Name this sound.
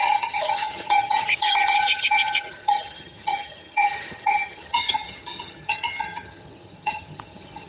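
sheep bell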